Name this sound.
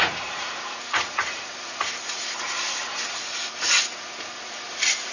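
workbench handling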